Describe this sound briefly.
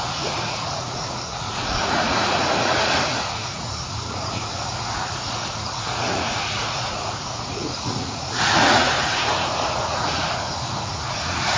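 Steady high-pitched chirring of crickets.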